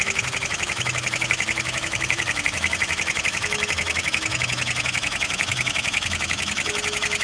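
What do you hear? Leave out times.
Model single-acting steam engine with a spherical piston and oscillating valve running fast on steam: a rapid, even chuffing and mechanical clatter.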